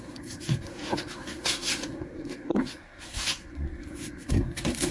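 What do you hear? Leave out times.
Hands handling a plastic lacquer tub, prying and peeling its lid open.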